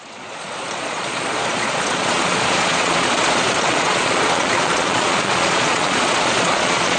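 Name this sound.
river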